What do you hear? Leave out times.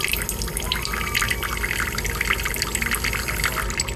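Thin trickle of tap water running from a kitchen faucet into a cup in the sink, with many quick wet clicks as a cat laps at the stream.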